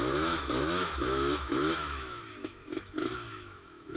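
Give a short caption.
Honda TRX250R quad's two-stroke single-cylinder engine being ridden hard, its pitch rising and falling as the throttle is worked, with quick repeated blips in places.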